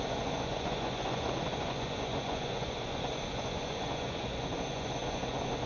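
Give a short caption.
Caterpillar gas turbine in a race boat spooling up.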